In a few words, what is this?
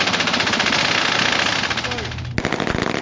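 machine gun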